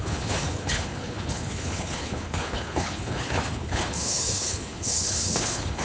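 Freight train of covered hopper wagons rolling past close by, with a steady rumble and repeated clicks and knocks of the wheels over the rail joints. Near the end come two bursts of high-pitched hissing squeal from the wheels.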